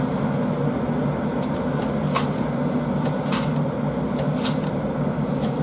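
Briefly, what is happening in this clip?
Kitchen knife slicing fried tofu (aburaage) into thin strips on a cutting board.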